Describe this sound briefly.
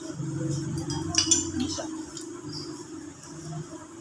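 Metal spoons and forks clinking against white ceramic bowls while eating noodle soup: a handful of sharp, ringing clinks.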